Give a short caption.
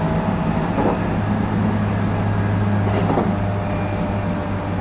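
JR West 221 series electric train running at speed, heard from inside a motor car. The whine of its MT64 traction motors and gears slowly falls in pitch as the train slows, over a steady low rumble, air-conditioning noise and a few scattered knocks and rattles.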